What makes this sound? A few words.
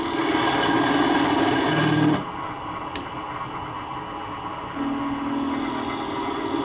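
wood lathe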